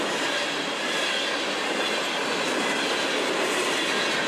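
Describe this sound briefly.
Freight cars — covered hoppers and tank cars — rolling past close by, their steel wheels running on the rails in a loud steady rush that swells and dips as the cars go by, with a thin wavering high squeal from the wheels.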